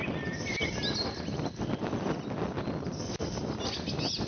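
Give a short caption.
Birds chirping in a few short bursts over a steady outdoor rumble.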